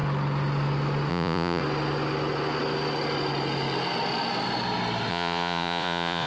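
Truck engine idling steadily, a low hum with a faint high whine that slowly drops in pitch, cutting off abruptly at the end.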